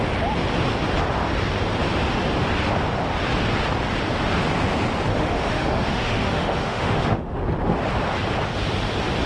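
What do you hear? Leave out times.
Steady rushing wind noise from airflow over a helmet-mounted camera's microphone during a parachute descent under canopy.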